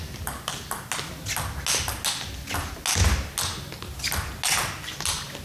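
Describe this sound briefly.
Table tennis rally: the ball clicking sharply off the table and the rubber-faced bats in an uneven rhythm of quick ticks, with a couple of low thuds.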